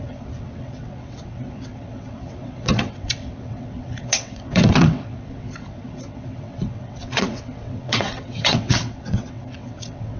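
Scissors snipping the excess off a rubber anti-slip strip fitted into a metal hair clip, with clicks from handling the clip. The sounds come as a few short clusters of sharp snips and clicks, loudest about four to five seconds in.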